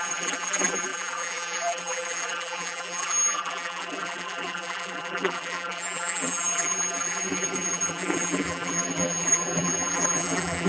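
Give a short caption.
Fire truck engines running as the apparatus rolls slowly past in a parade.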